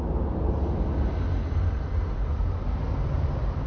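A moving pickup truck heard from its open bed: a steady low rumble of road noise.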